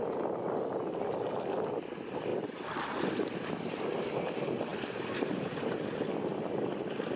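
Wind rushing over the microphone on open water, with waves lapping and splashing, a steady noisy rush that swells briefly about three seconds in.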